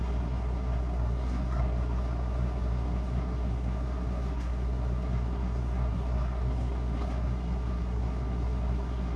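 A steady mechanical hum with a strong low drone, holding an even pitch and level, with a few faint ticks.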